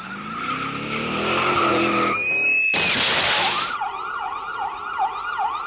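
A motorcycle engine revs up, then tyres screech for about half a second and a loud crash follows about three seconds in. An emergency siren then wails, rising and falling about twice a second.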